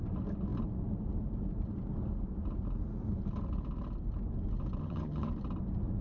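Steady road and engine noise inside a moving car's cabin: a low, even rumble of tyres and engine while driving.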